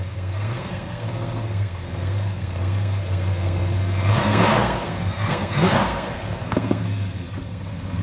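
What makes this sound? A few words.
car engine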